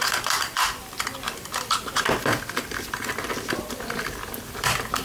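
Irregular small clicks and taps of a metal mint tin, plastic battery box and slide switch being handled and fitted together by hand, with a few sharper clicks spread through.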